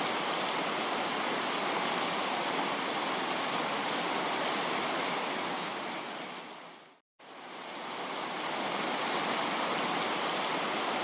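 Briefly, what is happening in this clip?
Steady rain falling, an even hiss.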